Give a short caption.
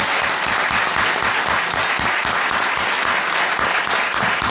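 Audience applauding.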